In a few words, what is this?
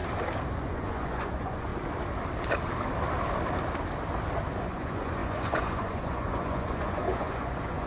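waves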